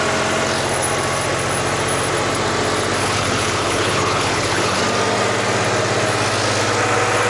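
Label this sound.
tractor engine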